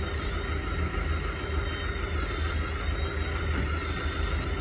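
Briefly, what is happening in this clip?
Hydraulic pump of a remote-controlled model 636 loader running with a steady hum and a high whine that dips and recovers several times as the bucket and lift arm are worked.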